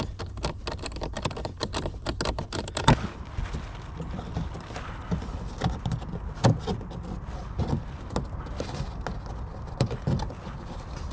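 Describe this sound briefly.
Close handling noise of hands and a screwdriver working on a car's plastic trim panels: irregular clicks, taps and light plastic rattles over a low rumble.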